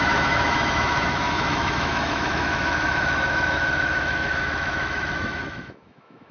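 1973 Chevrolet Corvette's 350 cubic-inch V8 idling steadily, with a steady high-pitched whine over the engine note. It cuts off suddenly about five and a half seconds in.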